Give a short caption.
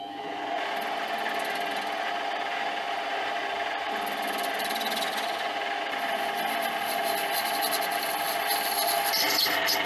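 Small metal lathe starting up and running with a steady motor whine.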